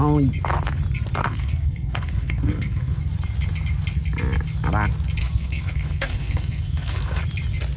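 A voice speaking, finishing a phrase in the first half-second and then only in a few short snatches, over scattered rustling steps and clicks in grass.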